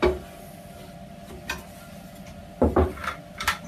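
Workshop handling knocks as a cut block of softwood and an aluminium fence rail are set down and picked up: one knock just after the start, a louder double knock about three seconds in, and a few lighter taps. A faint steady hum runs underneath.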